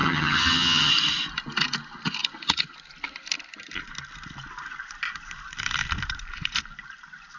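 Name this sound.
scuba bubbles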